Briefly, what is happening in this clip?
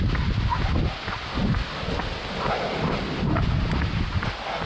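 Wind buffeting and rustling on a body-worn microphone during a walk, with irregular low thumps of footsteps and movement.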